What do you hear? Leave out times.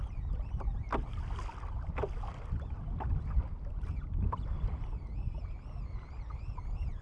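Wind buffeting the microphone and choppy ocean water splashing against a plastic kayak hull, with scattered knocks and splashes.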